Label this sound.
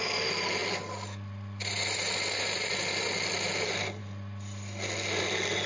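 wood lathe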